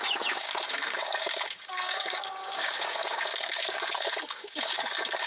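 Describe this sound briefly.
Water running and splashing, broken by frequent short breaks.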